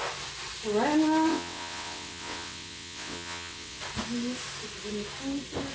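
Bacon sizzling steadily as it fries around a chicken breast in a hot waffle iron. A voice hums briefly about half a second in and again with a few short notes later on.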